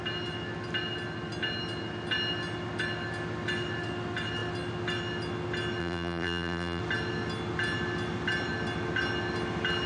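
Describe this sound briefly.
Railroad crossing signal bell ringing over and over while an approaching diesel freight train sounds its horn, the train getting louder as it nears the crossing.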